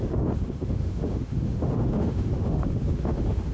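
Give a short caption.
Wind buffeting the camera's microphone.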